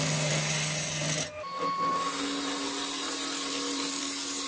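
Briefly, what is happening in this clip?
Wood lathe running while a gouge cuts the spinning wood blank: a steady hiss of the cut over the machine's even hum.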